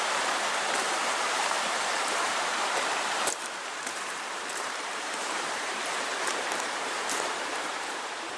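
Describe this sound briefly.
Shallow rocky brook tumbling over stones.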